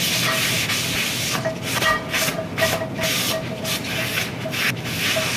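Paper towel rubbing over the inside of a carbon steel skillet, a scrubbing hiss in uneven strokes, as excess flaxseed oil is wiped off to leave a light coat for seasoning.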